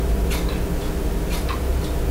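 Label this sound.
clock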